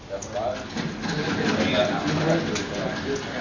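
Indistinct, low voices of people talking quietly, with no clear words.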